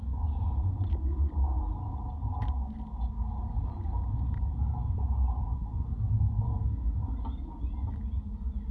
Utena, Lithuania, footbridge
4 contact microphones on various parts of a footbridge
June 2018